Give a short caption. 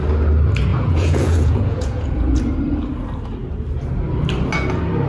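Eating by hand: fingers squishing and mixing rice and curry on a stainless steel tray, with many small scattered clicks and chewing.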